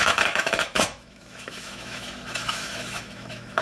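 A shipping box being opened by hand: a dense burst of crackling, scraping and tapping on the packaging in the first second, ending in a knock, then faint rustling and a single sharp click near the end.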